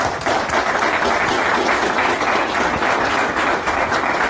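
Audience applauding: many people clapping together, starting suddenly and holding steady.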